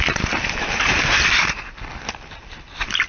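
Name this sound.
creek water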